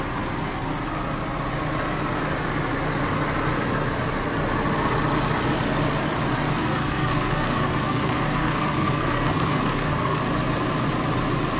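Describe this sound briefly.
Nissan car engine idling steadily under the open bonnet, heard close up.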